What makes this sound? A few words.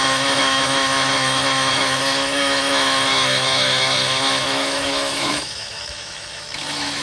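angle grinder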